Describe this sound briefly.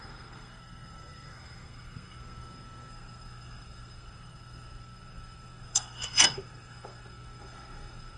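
A faint steady low hum.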